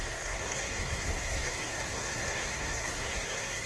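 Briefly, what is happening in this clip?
Steady, even hiss of falling water from a pond fountain's spray.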